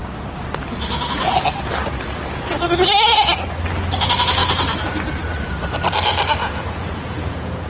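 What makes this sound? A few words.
goat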